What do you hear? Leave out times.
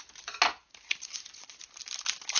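Foil booster-pack wrapper of trading cards crinkling and rustling in the hands as the pack is opened and emptied. It comes in irregular crackly bursts.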